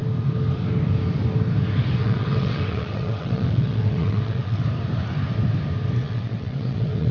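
Airbus A320neo's CFM LEAP-1A turbofan engines running as the airliner taxis: a steady low rumble with a constant whine held through the whole stretch.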